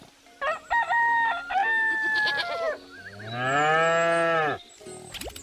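A rooster crowing, a cock-a-doodle-doo in a few held steps, then a cow mooing in one long call that rises and falls away.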